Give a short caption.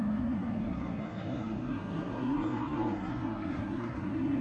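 A motor vehicle's engine accelerating: its pitch climbs steadily.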